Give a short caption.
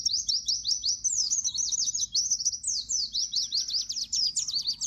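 Purple-throated sunbird (kolibri ninja) singing a long, rapid run of sharp, high-pitched chirps and trills, with brief breaks.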